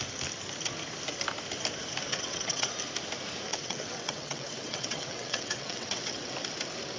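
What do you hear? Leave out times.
A 16mm-scale live-steam model locomotive running with its wagons, giving a steam hiss and irregular light clicks from wheels on the track, over steady background noise.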